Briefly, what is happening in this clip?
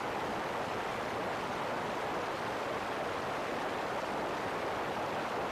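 Steady rush of airflow over a camera mounted under the wing of a Diamond DA-20 light aircraft in flight: an even hiss with no clear engine note.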